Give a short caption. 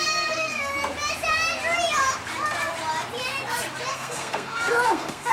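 Young children's voices chattering and calling out as they play together.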